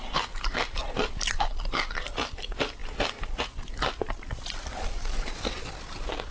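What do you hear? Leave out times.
Shaved ice crunching loudly as it is bitten and chewed in big mouthfuls.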